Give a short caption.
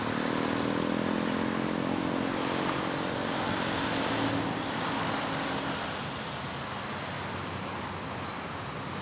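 A motor vehicle passes by.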